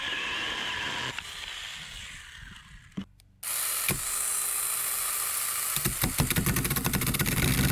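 Battery-powered Saker mini chainsaw running in a cut through a wooden board, its motor spinning down about a second in. After a short break it runs again and from about five and a half seconds in bites into schedule 40 PVC pipe with a rapid, dense clatter.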